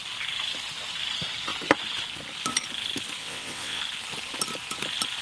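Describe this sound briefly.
Metal spoon clicking and scraping against a small glass bowl, stirring a salt-and-pepper seasoning mix.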